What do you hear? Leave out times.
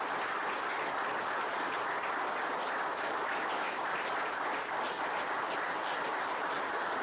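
An audience applauds: a few scattered claps.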